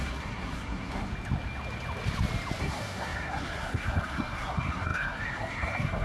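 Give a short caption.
Emergency vehicle sirens sounding, heard from a distance.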